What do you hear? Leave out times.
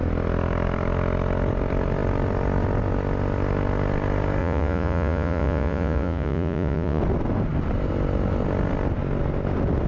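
Bajaj Dominar 400's single-cylinder engine running at highway speed through aftermarket slip-on mufflers, with the catalytic converter replaced by a resonator. The exhaust note is steady, and its pitch dips and rises again several times.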